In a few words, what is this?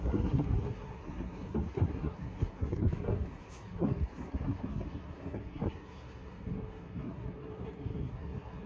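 wind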